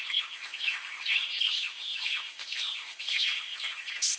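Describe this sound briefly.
Several pet budgerigars chattering and warbling continuously.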